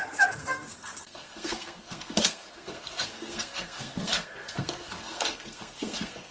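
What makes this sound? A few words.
dog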